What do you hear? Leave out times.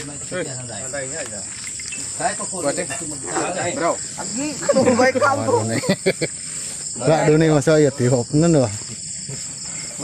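A steady, high-pitched chorus of night insects runs underneath throughout. People's voices talk indistinctly over it, on and off, and the voices are the loudest sound.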